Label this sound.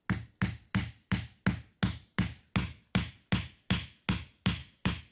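stake driving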